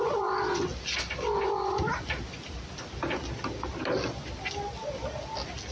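Domestic cat yowling twice in drawn-out calls while play-fighting with a fox, followed by a run of short sharp clicks and scuffling.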